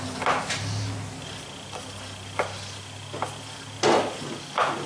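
Small shop vac assembly parts being handled at the vac's drum: about six scattered sharp clicks and knocks, the loudest about half a second in and a pair near the end, over a faint low hum.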